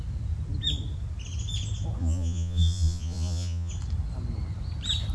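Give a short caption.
Small birds chirping on and off, short high calls scattered throughout, over a steady low rumble.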